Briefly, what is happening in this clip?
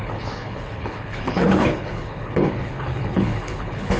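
Cardboard keyboard box being lifted and turned over by hand.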